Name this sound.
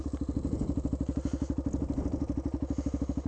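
motorcycle engine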